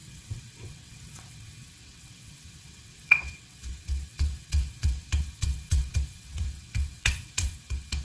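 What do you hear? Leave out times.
Stone pestle grinding and crushing garlic, shallots, candlenuts and peppercorns with salt in a stone mortar (Indonesian cobek and ulekan), making a spice paste.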